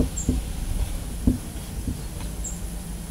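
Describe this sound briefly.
Marker pen squeaking on a whiteboard as words are written.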